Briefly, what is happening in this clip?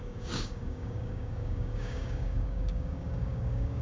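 Steady low rumble and hum of a vehicle engine running.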